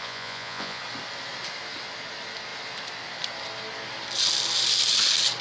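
A loud, even hiss lasting just over a second, starting about four seconds in, over a faint steady hum.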